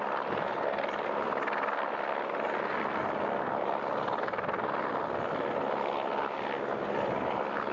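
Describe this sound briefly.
Eurocopter AS550 Fennec helicopter flying overhead: a loud, steady rush of turbine and rotor noise that holds at an even level throughout.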